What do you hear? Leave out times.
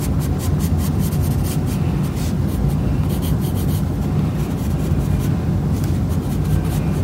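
Pencil scratching on sketchbook paper in many short, quick shading strokes, over a steady low hum.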